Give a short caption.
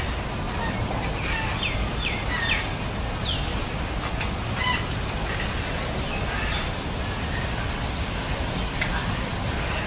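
Several birds chirping and calling in short, quick notes over a steady low outdoor rumble.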